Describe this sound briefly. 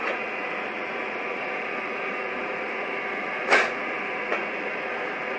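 Gene Cafe CBR-101 coffee roaster running empty as it preheats its roasting drum.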